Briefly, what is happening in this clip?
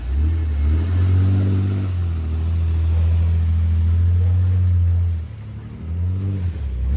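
Jeep Grand Cherokee's engine revving hard under load as it pushes through deep mud and climbs a muddy bank.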